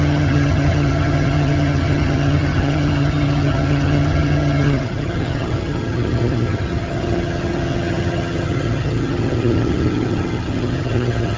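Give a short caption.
Boat's outboard motor running steadily at low speed.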